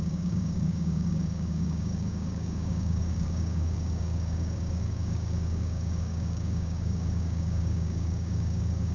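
Ikarus C42 microlight's engine and propeller droning steadily in cruise flight, with a slight swell in loudness about two and a half seconds in.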